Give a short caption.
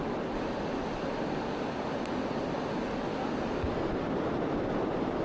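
A steady rushing noise with no speech.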